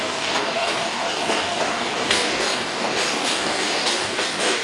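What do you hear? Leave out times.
R142A subway train arriving: its wheels squeal in high steady tones as it rounds the curved track.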